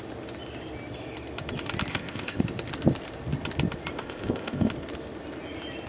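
Birds calling: a run of short, low cooing notes about half a second apart, with thin high songbird calls around them.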